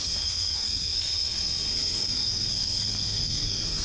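Steady, high-pitched drone of an insect chorus in forest, unbroken throughout, over a low rumble.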